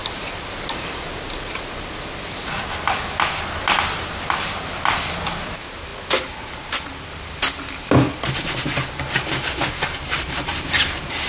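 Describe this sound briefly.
Cloth rubbing and wiping over small metal clock parts, with scattered light clicks and knocks as the parts are handled on a workbench.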